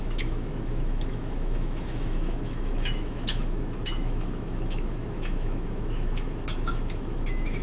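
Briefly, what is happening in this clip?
Metal forks clinking and scraping against ceramic dinner plates in scattered, irregular clicks, over a steady low hum.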